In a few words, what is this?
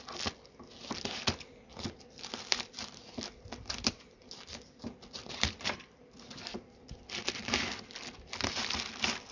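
plastic bag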